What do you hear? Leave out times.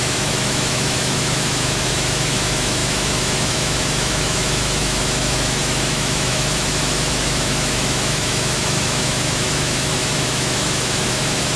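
Steady hiss with a low hum underneath and a few faint steady tones: the noise floor of a transferred silent home movie, with no sound from the scene itself.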